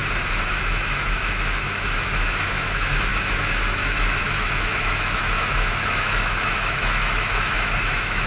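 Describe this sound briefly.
Cruiser-style motorcycle running steadily at road speed, its engine drone under a steady rush of wind noise on the microphone.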